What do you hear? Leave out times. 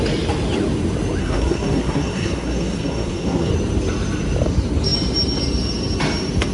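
Steady low mechanical rumble of a tissue-paper maxi-roll slitting machine running.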